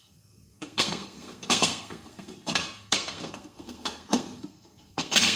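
Metal pressure cooker lid being set on the pot and twisted shut: irregular metallic clanks and grating scrapes, starting about a second in.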